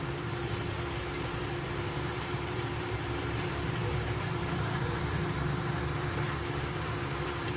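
Steady whir of an electric fan running, with a constant hum in it.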